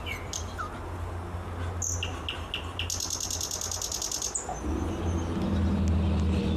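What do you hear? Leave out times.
Small birds chirping again and again.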